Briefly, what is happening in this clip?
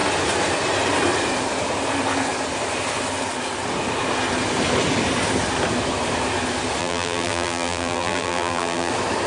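Lok2000 electric locomotive and KTT double-deck coaches passing at speed.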